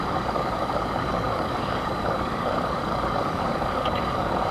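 Steady low hum and hiss of room noise, with a faint tick a little before the end.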